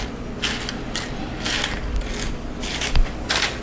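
Corn tortilla chips rustling and crackling in irregular bursts as a hand pushes them around on a metal pizza pan, with one sharp click about three seconds in.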